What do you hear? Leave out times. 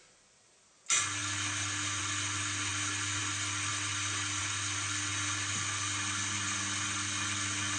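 Inverter-driven electric gear motor running with a steady hum.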